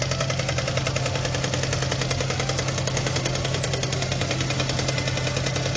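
Hydraulic rock breaker on a JCB 3DX backhoe loader hammering rock in rapid, even blows over the steady running of the machine's diesel engine. The hammering stops near the end while the engine keeps running.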